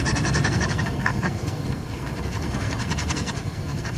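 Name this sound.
pencil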